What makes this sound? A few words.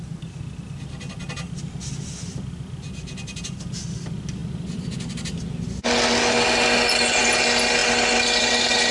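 drill press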